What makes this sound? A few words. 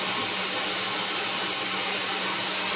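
band saw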